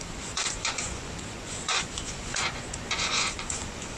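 Knitting needles faintly clicking as stitches are worked, with a few irregular ticks and a brief scratchy rub of yarn on the needle about three seconds in.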